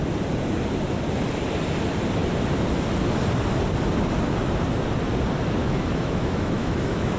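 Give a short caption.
Open-sea ambience: waves washing on the water as a continuous, even rush, swelling slightly a few times.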